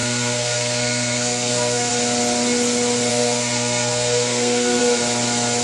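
Steady hum made of several held tones, with a faint hiss underneath.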